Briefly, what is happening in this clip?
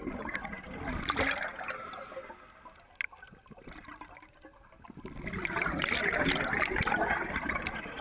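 Scuba diver breathing through a regulator underwater.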